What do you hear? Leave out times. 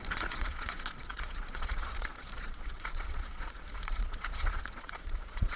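Fischer cross-country skis hissing steadily as they glide in classic tracks on snow, with a few short clicks from ski poles planted in the snow and an uneven low rumble of wind on the microphone.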